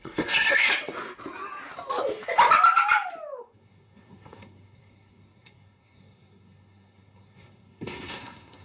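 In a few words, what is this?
cat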